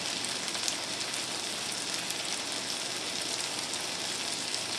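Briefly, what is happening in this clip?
Diced vegetables and tomatoes sizzling steadily in olive oil in a stainless steel sauté pan, an even fine crackle.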